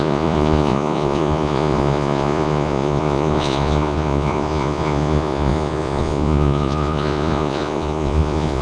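Steady wind rushing over the microphone during a bicycle ride on an asphalt road, with a faint low hum in the first few seconds.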